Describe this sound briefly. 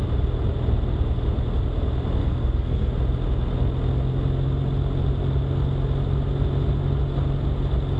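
Vehicle driving steadily at road speed: a continuous low drone and rumble of engine, tyres and wind.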